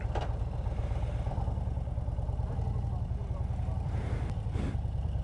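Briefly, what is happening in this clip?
Harley-Davidson Road Glide's V-twin engine running steadily at low revs while the bike rolls slowly, heard from the rider's seat.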